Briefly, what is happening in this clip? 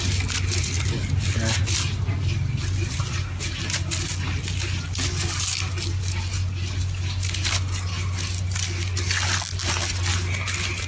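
Plastic cling film crinkling and crackling irregularly as it is stretched and twisted tightly by hand, with a few louder crackles, over a steady low hum.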